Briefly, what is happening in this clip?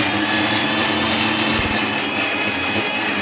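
Electric mixer grinder running steadily, its stainless-steel jar blending banana slices and sugar.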